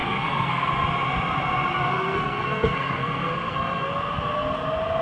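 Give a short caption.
Bombardier Talent 2 (class 442) electric multiple unit pulling away, its traction inverters whining in several tones that climb steadily in pitch as it gathers speed.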